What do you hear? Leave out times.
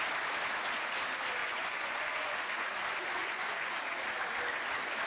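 Large audience applauding steadily and loudly for the whole stretch.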